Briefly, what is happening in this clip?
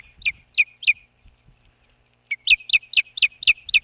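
Osprey calling.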